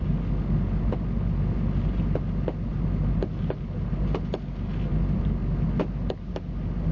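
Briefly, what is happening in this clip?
Fireworks display: a rapid, continuous run of bangs and crackles from launching and bursting shells, over a steady low rumble.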